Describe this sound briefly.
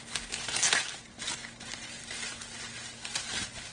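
Bubble wrap crinkling and crackling irregularly as it is pulled and peeled off a wrapped glass item by hand.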